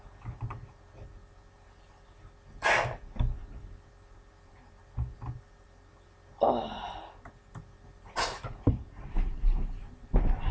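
A scuffle: several sharp cries and breathy gasps, one falling yelp about six seconds in, then heavy thumps near the end as someone is dragged down.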